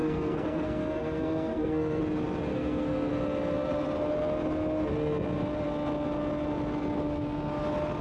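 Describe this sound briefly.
Sport bike's inline-four engine heard from the bike while riding, its note rising and falling with the throttle, with wind noise underneath.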